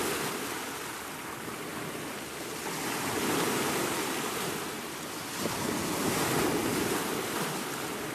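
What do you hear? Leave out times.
Gentle surf breaking on a sandy beach.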